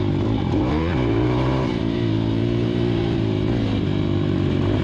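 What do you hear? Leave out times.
Pit bike engine at racing speed, revving up hard and dropping back over and over as the rider accelerates out of corners and shuts off for jumps and turns, heard close-up from on board, with rattling from the bike.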